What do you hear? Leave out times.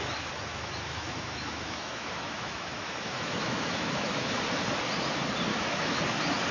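Sea waves breaking on a shore.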